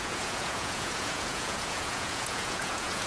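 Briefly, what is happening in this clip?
Steady rain hissing.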